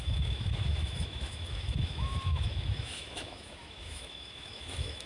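Outdoor field sound while bare hands dig in dry soil: an uneven low rumble of wind and handling on the microphone, easing off for a moment past the middle. A steady thin high tone runs under it, and two short whistled notes come about two seconds in and again near the end.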